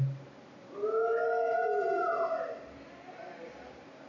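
A person's single long drawn-out 'woo' cheer, held for about a second and a half and falling in pitch at the end.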